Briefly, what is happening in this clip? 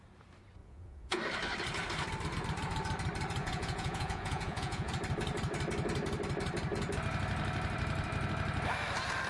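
A sharp click from the log clamp being set on the Woodmizer LX 150 sawmill.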